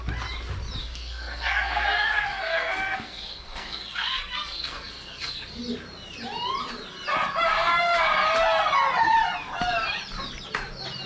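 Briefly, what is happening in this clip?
Roosters crowing.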